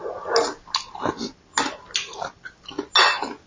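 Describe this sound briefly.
A person chewing and crunching a mouthful of spicy Thai seafood salad close to the microphone, in irregular bursts of crackles and clicks.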